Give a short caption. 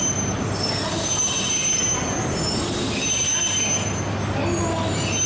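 A Tsubasa mini-shinkansen train rolling slowly past a platform, its wheels squealing in high thin tones that come and go over a low running hum.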